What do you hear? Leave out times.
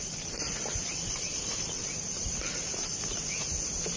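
Steady high-pitched insect chorus, crickets, with a few soft footsteps on dry, cracked ground.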